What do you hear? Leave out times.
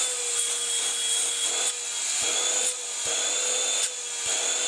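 A NOVETE cordless handheld wet and dry vacuum cleaner running with a steady high motor whine.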